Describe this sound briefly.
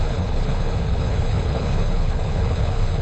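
Steady driving noise of a car cruising along a road: a low tyre and road rumble with engine hum and a faint steady tone, unchanging throughout.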